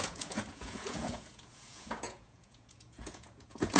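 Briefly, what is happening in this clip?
Hands working at a taped cardboard shipping box: irregular rustling, scraping and crinkling of cardboard and packing tape, with sharp knocks and short stretches of tearing, broken by a few brief pauses.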